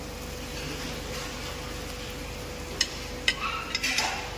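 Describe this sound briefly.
Metal kitchenware clinking.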